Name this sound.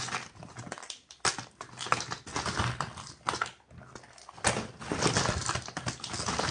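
candy wrapper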